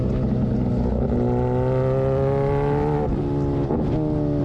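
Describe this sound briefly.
Yamaha MT-09's three-cylinder engine at track speed, heard from an onboard camera: the pitch climbs under acceleration, drops sharply at each gear change and falls off in long slides when slowing for corners, over steady wind rush.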